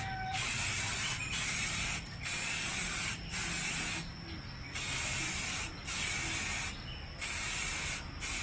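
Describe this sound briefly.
Aerosol spray-paint can hissing in many short, repeated blasts as black paint is sprayed on in strokes.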